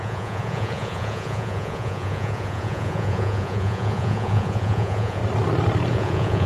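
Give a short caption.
Water splashing steadily down a boulder waterfall fountain, over a constant hum of road traffic.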